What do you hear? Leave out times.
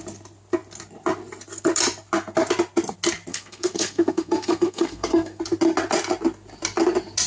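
Handling noise from the yellow plastic Vulcan flashlight housing being turned and worked to get its 6 V sealed lead-acid battery out: irregular clicks, knocks and light rattles in clusters.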